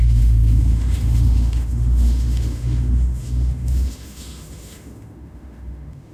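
Water pouring into a metal cauldron heaped with shredded cabbage, stopping about three and a half seconds in.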